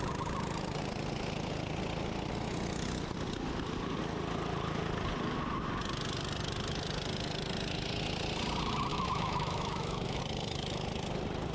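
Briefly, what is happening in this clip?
Go-kart engine running steadily.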